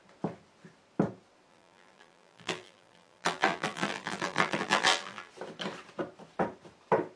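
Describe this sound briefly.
A deck of tarot cards being shuffled by hand.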